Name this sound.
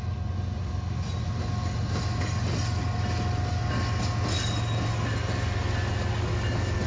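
diesel locomotive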